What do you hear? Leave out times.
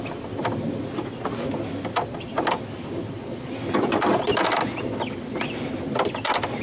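A small wrench tightening a battery cable clamp onto the terminal: scattered metallic clicks and short scrapes.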